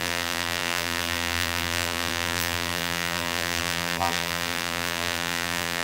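Fried flat rice noodles with oysters and egg sizzling softly in a non-stick pan, a steady quiet hiss with a couple of faint ticks.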